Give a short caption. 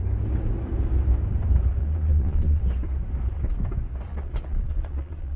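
2004 Range Rover HSE driving along a dirt trail: a steady low rumble of tyres on the dirt and the engine, with scattered knocks and rattles over the bumps.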